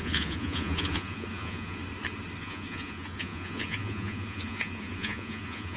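Brown tabby cat crunching dry kibble from a bowl: sharp crunches, a quick cluster in the first second or so, then sparser ones.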